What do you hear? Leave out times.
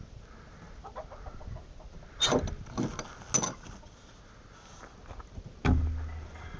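Steel barrel-bolt latch on a wooden pen door worked by hand.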